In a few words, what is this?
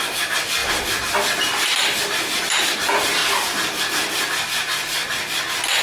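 wood scraping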